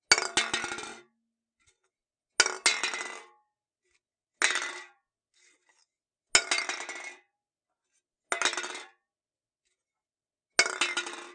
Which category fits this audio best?
Sound effects > Objects / House appliances